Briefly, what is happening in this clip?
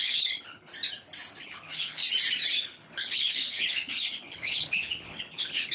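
Hand-fed parrot chick giving rapid, high-pitched begging calls as it takes food from a syringe, its wings fluttering.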